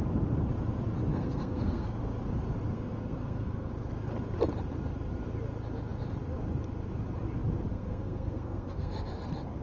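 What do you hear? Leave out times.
Honda X-ADV maxi-scooter's engine running steadily at low road speed, with road and wind noise on a helmet-mounted microphone.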